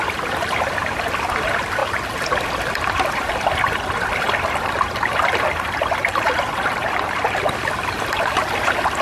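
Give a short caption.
Shallow creek water rushing over rocks in a riffle: a steady flowing sound with brief louder splashes here and there.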